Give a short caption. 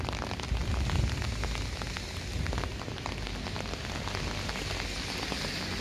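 Steady rain falling on wet pavement, with scattered drips ticking.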